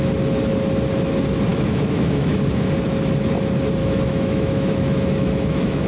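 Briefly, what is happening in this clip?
Cabin noise inside an Embraer E190 airliner as it taxis: its GE CF34-10E turbofan engines running at low taxi power, a steady rumble with one steady hum over it.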